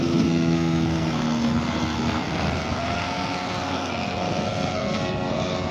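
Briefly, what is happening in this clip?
A large radio-controlled model aircraft's petrol engine and propeller running.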